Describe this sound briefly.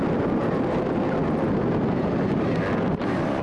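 Heavy wind rushing over the camera microphone on a moving KTM RC 200, with the bike's single-cylinder engine running underneath, its pitch wavering up and down with the throttle.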